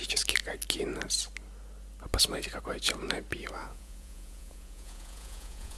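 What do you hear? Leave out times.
Soft whispering close to the microphone, in several short bursts with quiet pauses between them.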